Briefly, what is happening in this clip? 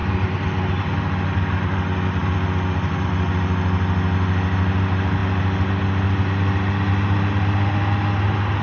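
Motorcycle engine running at a steady, even pitch under a constant rush of wind and road noise.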